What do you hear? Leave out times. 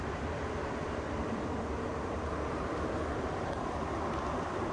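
Interior running noise of a rubber-tyred Montreal Metro Azur (MPM-10) train at speed in the tunnel. A steady rumble of the tyres and wheels on the track runs under the hum and whine of the traction motors, holding at an even level with no braking or stops.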